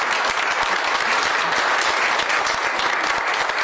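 A small audience applauding: steady, dense hand-clapping.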